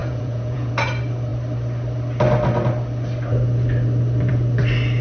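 Dishes clinking as a bowl is taken out of a kitchen cabinet: a few sharp knocks and clatters, the loudest about two and a half seconds in, over a steady low hum.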